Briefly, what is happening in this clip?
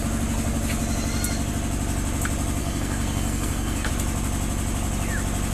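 A steady low mechanical hum, like an engine or motor running unseen, with faint bird chirps here and there.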